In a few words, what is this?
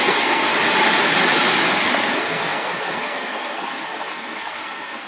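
train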